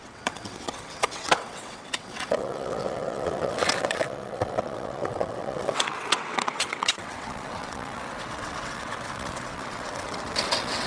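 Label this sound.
skateboard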